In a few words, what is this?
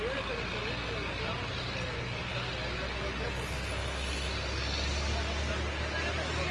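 vehicle engine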